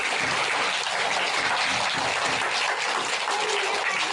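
A room of young children clapping and applauding together, a dense patter of many small hands.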